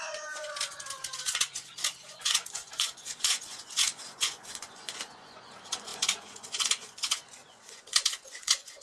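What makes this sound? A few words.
metal snips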